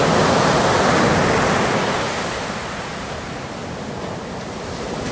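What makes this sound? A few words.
ocean waves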